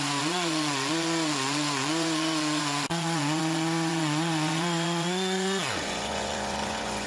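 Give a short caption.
Stihl two-stroke petrol chainsaw cutting through a log.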